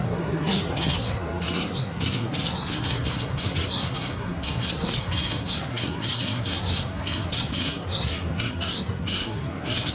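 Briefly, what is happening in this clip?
Light-vented bulbul nestlings begging for food: rapid runs of thin, high, rising chirps in bouts.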